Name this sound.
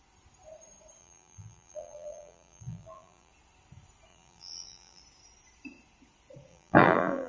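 wooden planks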